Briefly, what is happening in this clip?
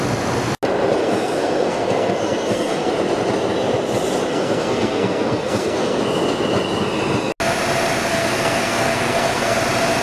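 Elevated subway train running on the steel structure overhead.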